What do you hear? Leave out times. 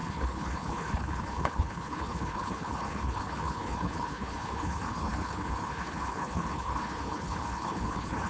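Hoover WDYN 11746 PG8 washer-dryer drum turning a foamy load of rugs and shoes during a rinse: water sloshing over a steady motor hum, with a few light knocks.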